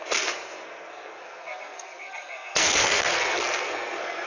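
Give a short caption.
Temple-festival fireworks going off.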